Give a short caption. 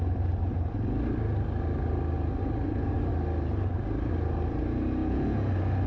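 Yamaha TT-R230 dirt bike's single-cylinder four-stroke engine running steadily while riding a dirt trail.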